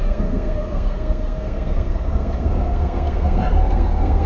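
Expo Line SkyTrain car running along the guideway: a steady low rumble under the whine of its linear induction motor, which slowly rises in pitch as the train gains speed.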